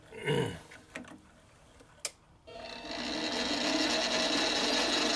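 Mini lathe starting up about two and a half seconds in, spinning a brass cylinder in its four-jaw chuck: the motor and drive whine rises over about a second, then runs steadily. It is preceded by a sharp click and cuts off suddenly just before the end.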